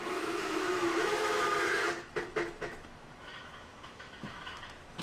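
Power drill driving a screw into the plywood enclosure panel: the motor whines for about two seconds, its pitch wavering under load, then stops, followed by a few sharp clicks.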